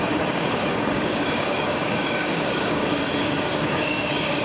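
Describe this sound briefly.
A freight train's cars roll past close by, with a steady loud rumble of steel wheels on rail and thin squealing tones from the wheels that drift slowly in pitch.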